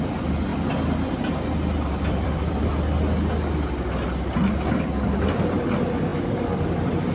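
Heavy diesel engine idling close by, a steady low hum that shifts in pitch and level about five and a half seconds in.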